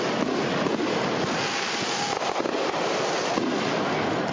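Aerial fireworks going off: a dense, unbroken run of pops and crackling.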